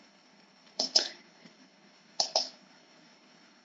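Computer mouse button clicked twice, about a second and a half apart. Each click is a quick double tick of press and release.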